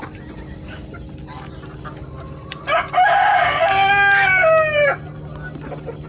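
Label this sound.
rooster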